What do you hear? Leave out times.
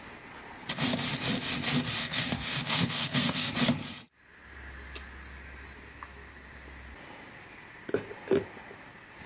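Plastic screwdriver handle swished back and forth in a tub of soapy water.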